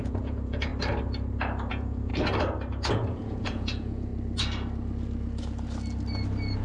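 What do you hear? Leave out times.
Gehl RT210 compact track loader's diesel engine idling, with metal clanks and knocks as the brush cutter attachment is latched on, and a run of rapid evenly spaced beeps from the machine.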